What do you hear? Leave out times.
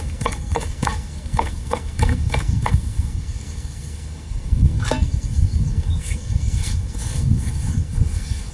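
Kitchen knife chopping fresh herbs against the bottom of a large bowl.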